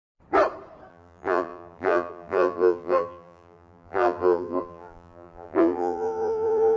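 Dog barking: about nine short, sharp barks in quick groups, then a longer steady pitched sound near the end.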